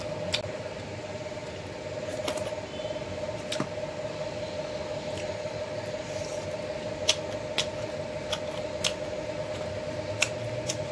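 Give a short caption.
Someone eating by hand from a steel plate: chewing and lip smacks with scattered sharp clicks, over a steady background hum.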